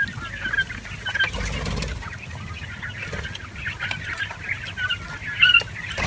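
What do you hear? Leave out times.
A flock of quail chicks about a month old, peeping continuously in many rapid, high chirps.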